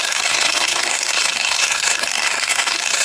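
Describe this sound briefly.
Cordless power driver running continuously under load, sinking a pocket-hole screw to join a 2x3 wood frame corner.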